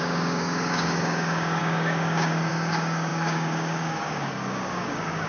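Kubota MU-series tractor's diesel engine running at steady high revs while hitched to a disc harrow. Its pitch drops a little about three and a half seconds in, and a few faint clicks are heard.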